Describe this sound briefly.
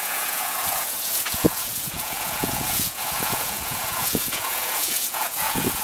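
Garden hose spray nozzle hissing steadily as its jet splashes onto potted plants and concrete.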